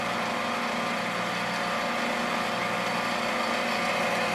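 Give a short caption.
A small motor or engine running at a steady hum.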